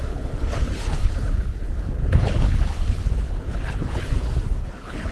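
Wind buffeting the microphone with a steady low rumble over choppy lake water. Waves splash in brief hissing surges, about two and a half seconds in and again near the end.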